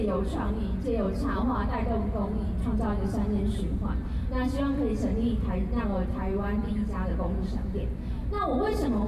Taipei, Taiwan - Protest
Protest against nuclear power, Zoom H4n+ Soundman OKM II, Best with Headphone( SoundMap20130526- 8)